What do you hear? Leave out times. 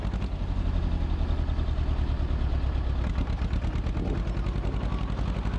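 Same tractor's diesel engine working under load as it pulls a trailer loaded with stones up out of a riverbed.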